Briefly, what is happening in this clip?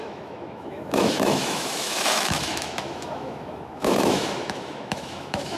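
Consumer aerial firework shells bursting overhead.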